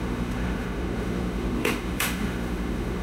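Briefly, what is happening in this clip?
Steady hum of a clothes dryer running in the background.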